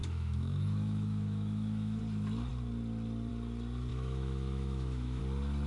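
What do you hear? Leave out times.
Rock-crawler buggy engine running and revving up and down in uneven pulls as the buggy crawls over boulders.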